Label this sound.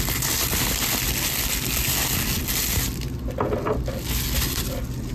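bubble wrap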